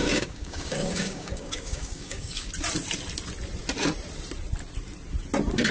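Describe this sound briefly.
Metal ladle stirring and knocking in a large metal cooking pot of steaming rice, giving scattered sharp clicks and taps.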